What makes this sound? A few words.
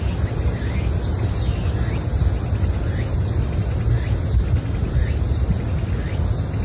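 insects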